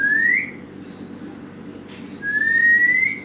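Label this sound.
parrot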